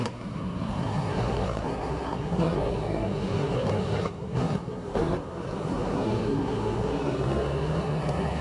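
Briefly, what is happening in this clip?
Pit bike engine revving hard under riding load, its pitch climbing and falling back again and again.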